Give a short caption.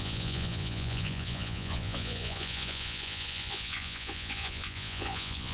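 Chopped garlic sizzling in hot cooking oil in a large pot while a metal ladle stirs it, with a few sharp clinks of the ladle against the pot.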